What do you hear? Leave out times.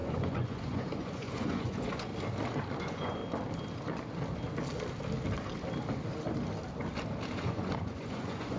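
Water jet spraying and spattering against the shotcrete tunnel face, a steady hiss with dense crackling, over the deep rumble of a Herrenknecht tunnel boring machine cutting through the rock behind the wall as it nears breakthrough.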